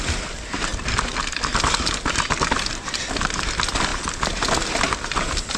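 Downhill mountain bike ridden fast down a rooty dirt track: a dense, irregular clatter of the bike rattling over roots and bumps, over a steady low rumble of tyres and wind on the microphone.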